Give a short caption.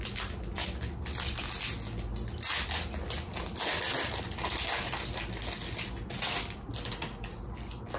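Foil Pokémon booster pack wrapper crinkling and tearing as it is worked open by hand.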